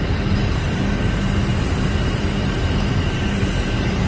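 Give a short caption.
Crane's engine running steadily with a constant low drone, powering the hoist while a hot tub hangs from it.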